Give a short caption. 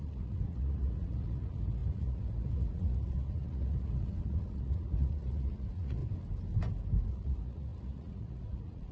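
Toyota Camry driving: a steady low road and engine rumble that swells and eases gently, with a couple of faint clicks.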